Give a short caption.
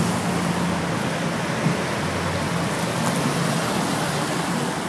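Steady traffic noise on a wet road.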